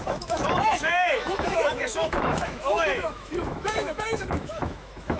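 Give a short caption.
Men shouting from ringside during a kickboxing bout, with a few sharp thuds of impacts mixed in.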